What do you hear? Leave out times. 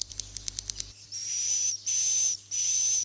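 Swiftlet calls played as a lure track to draw swiftlets into a bird house.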